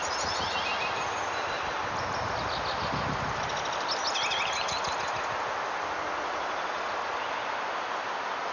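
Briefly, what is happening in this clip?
Forest ambience: a steady rush of wind through the trees with small birds chirping on and off.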